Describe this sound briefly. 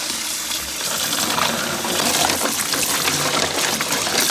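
Water running in a steady gush over a pot of freshly boiled crab claws to cool them, with occasional light clinks.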